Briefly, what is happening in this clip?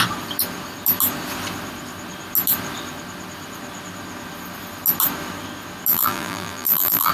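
Computer mouse clicking.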